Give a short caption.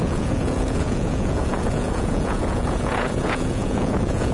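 Steady wind buffeting the microphone on a motorcycle coasting downhill with its engine switched off.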